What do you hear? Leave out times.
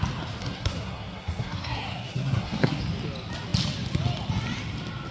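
Indoor futsal game: a football being kicked and bouncing on a hardwood court, with indistinct voices echoing in a large hall over a steady low hum.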